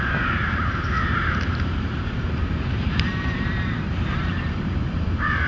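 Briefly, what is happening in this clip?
Crows cawing.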